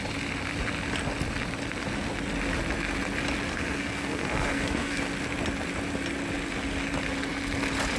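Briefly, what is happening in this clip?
Electric bike motor whining steadily under way.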